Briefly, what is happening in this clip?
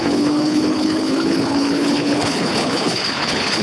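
Heavy wind rush on the microphone of a moving motorcycle, with a steady high whine. Under it the motorcycle engine's note rises in pitch several times as the bike accelerates.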